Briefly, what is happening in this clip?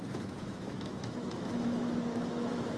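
Inside a moving bus.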